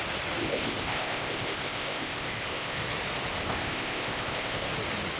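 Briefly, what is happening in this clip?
Steady rushing of water, an even hiss at a constant level with no distinct splashes.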